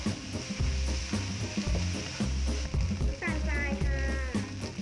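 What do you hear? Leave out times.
Rice sizzling in oil in a hot nonstick wok while a wooden spatula stirs and scrapes it across the pan, with a couple of sharper knocks of the spatula against the wok. A low, even pulsing runs underneath.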